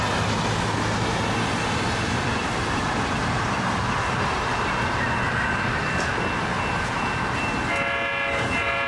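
Diesel commuter train horn sounding two blasts of about a second each, a chord of several notes, over a steady low rumble, as the Altamont Corridor Express train approaches the station.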